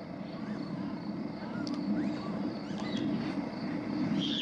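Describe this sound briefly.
Crickets chirping in a steady, evenly pulsed high trill over outdoor ambience, with a few faint clicks and knocks.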